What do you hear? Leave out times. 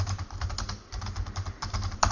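Typing on a computer keyboard.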